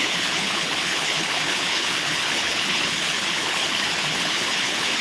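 Waterfall pouring down a steep rock face, a steady, unbroken rush of falling water.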